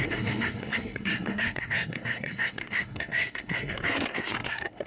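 A dog panting fast and rhythmically, about five breaths a second.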